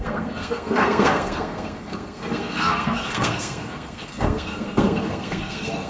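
Hurried footsteps clattering down metal scaffolding stair treads, a fast irregular run of knocks and rattles.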